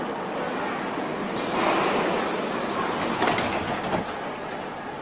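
Sliding doors of a Moscow Metro 81-740/741 'Rusich' car closing: a hiss starts about one and a half seconds in, followed by a few sharp knocks as the door leaves shut, over the rumble of the train and station.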